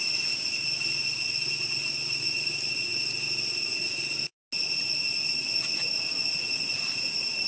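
Steady, shrill drone of insects, with a low hum beneath it; the sound cuts out completely for a moment a little past halfway.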